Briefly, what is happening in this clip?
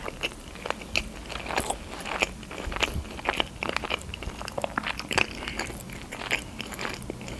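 Close-miked eating sounds of a bite of shrimp sushi roll being chewed: a dense, uneven run of small wet clicks and smacks.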